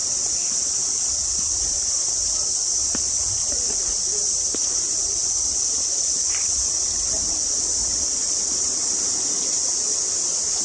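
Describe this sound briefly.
A dense, steady, high-pitched chorus of insects shrilling without pause, with a faint low rumble underneath.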